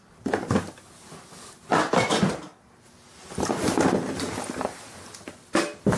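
Household items being rummaged through and lifted out of a cardboard box: several bursts of knocking, clattering and rustling with short sharp clicks.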